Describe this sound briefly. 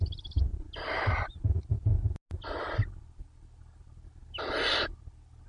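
Barn owl chicks' hissing begging calls.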